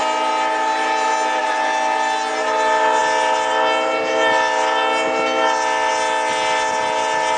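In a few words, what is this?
train horn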